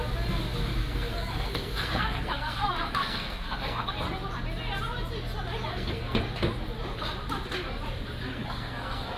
Old market, Sellers selling sound
North District, Tainan City, Taiwan, 18 February 2017, 10:49